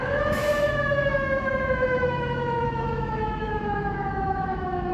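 Fire truck siren winding up to a peak about half a second in, then slowly winding down in pitch. There is a short hiss near the start and a low engine rumble underneath.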